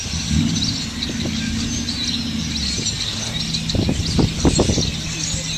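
Small birds chirping and twittering, over a steady low hum, with a few soft knocks late on.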